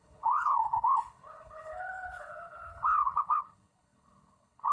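Zebra dove (perkutut) cooing: a short phrase of rolling coo notes about half a second in, a quick run of staccato coos around three seconds in, and another run starting just before the end.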